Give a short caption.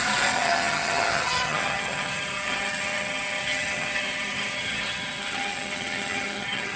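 CNC router spindle running with a steady, high whine of several held tones over a hissing cutting noise as the bit routes through an MDF sheet.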